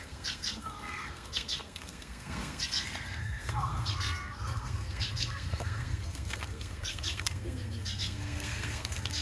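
Rabbits chewing fresh green stems and leaves: irregular crisp crunching clicks, with a few bird calls and a low rumble that comes in about halfway through.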